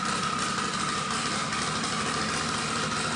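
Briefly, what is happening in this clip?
Mitsubishi Lancer Evolution VIII's freshly rebuilt turbocharged 4G63 four-cylinder idling steadily, with a steady high whine over the idle.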